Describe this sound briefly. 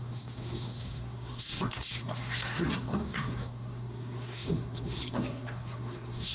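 A spatula scraping caked investment off the metal walls and central shaft of an investment mixer bowl, in repeated short scraping and rubbing strokes. This scrapes the unmixed powder down into the water so the mix proportions come out right.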